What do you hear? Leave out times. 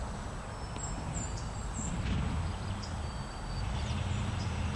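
Outdoor background sound: a steady low rumble with a faint steady high whine, and a few faint, short, high bird chirps scattered through.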